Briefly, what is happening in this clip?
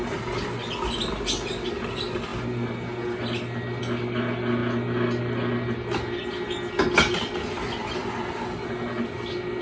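Tribest Green Star Elite twin-gear juicer running with a steady low hum while vegetables are crushed between its slow-turning gears, with faint squeaky crackling.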